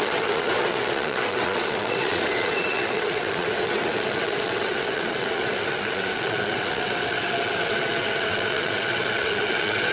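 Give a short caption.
E233-8000 series electric train pulling out and accelerating past.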